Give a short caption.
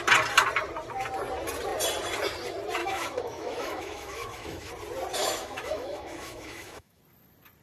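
Metal turbocharger parts clinking and knocking against a steel wash basin, with rubbing as they are handled and scrubbed.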